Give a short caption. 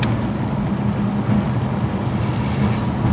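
Car engine and road noise heard from inside the cabin while driving: a steady low hum over a noise background, with a few faint clicks.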